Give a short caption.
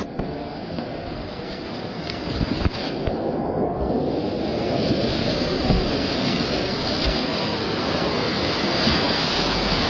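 Rushing whitewater of a Grade 3 river rapid, heard up close from a kayak in the current, with wind noise on the microphone.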